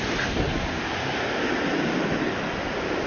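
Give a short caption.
Ocean surf washing up and back over the sand at the water's edge, a steady rush of small breaking waves.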